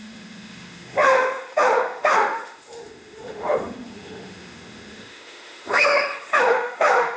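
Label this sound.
dog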